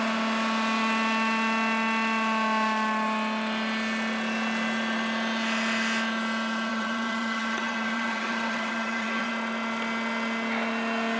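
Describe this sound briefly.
Petrol-engined radio-controlled scale Robinson R22 helicopter in flight.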